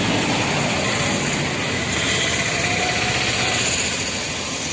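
Street traffic ambience: a steady hum of vehicle engines and road noise.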